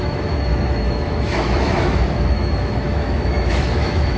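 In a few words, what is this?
machinery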